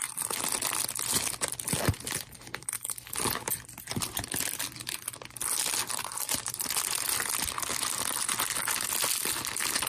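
Small plastic foil sachets crinkling as they are handled and squeezed, a crackly run of small clicks that gets denser and louder about halfway through.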